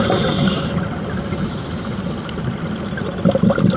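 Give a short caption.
Scuba diver breathing through a regulator underwater.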